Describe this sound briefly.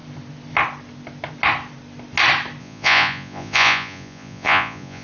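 Kitchen knife chopping a milk chocolate bar on a wooden cutting board.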